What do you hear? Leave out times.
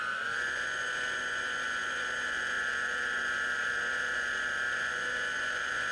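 Electric motor and propeller of a model airplane whining steadily in flight.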